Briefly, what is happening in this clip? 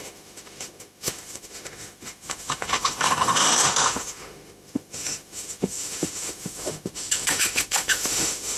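Young Alaskan Malamute puppies scrabbling and rustling on a shag rug: irregular scratchy rustles and light clicks that come and go.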